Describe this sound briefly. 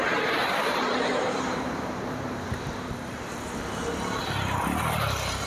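Road traffic.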